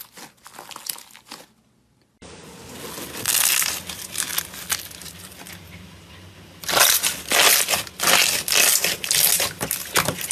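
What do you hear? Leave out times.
Hands pressing, stretching and squishing slime.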